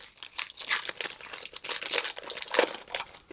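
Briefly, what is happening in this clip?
Foil trading-card pack being torn open and its wrapper crinkled by hand.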